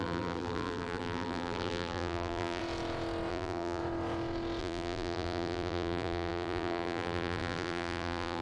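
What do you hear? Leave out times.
Mega truck engine running at full throttle through a mud bog, its pitch held high and wavering as the tyres churn.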